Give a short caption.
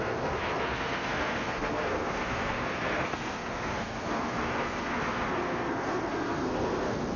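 Loud, steady wind rush on the microphone of a camera carried by a flying multirotor drone, with a faint, steady hum from its motors and propellers underneath.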